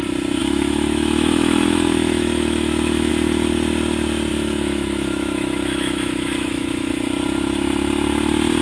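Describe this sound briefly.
ATV engine heard from on board while riding a dirt trail, its note rising and falling with the throttle.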